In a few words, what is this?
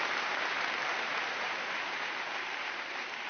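crackling noise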